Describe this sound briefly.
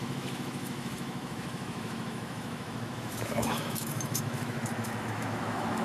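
Road traffic.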